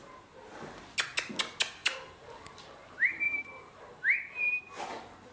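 A person whistles two short notes about a second apart, each rising quickly and then held level, after a quick run of sharp clicks.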